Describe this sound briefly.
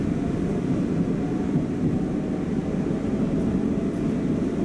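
Moscow metro 81-760 'Oka' train running through a tunnel, heard from inside the car: a steady rumble of wheels and running gear, with a faint whine that rises slowly in pitch as the train gathers speed.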